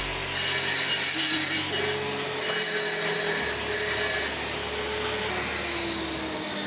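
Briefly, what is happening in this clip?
Power cutting machine slicing through a concrete interlocking brick in several short passes, each a loud hiss.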